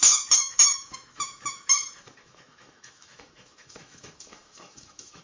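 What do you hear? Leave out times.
American cocker spaniel playing with a ball in a fabric dog bed on a tile floor: mostly faint sounds of her moving about.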